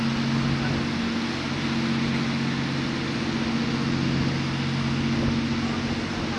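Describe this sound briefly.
Motorboat engine running steadily at an even pitch, with wind on the microphone.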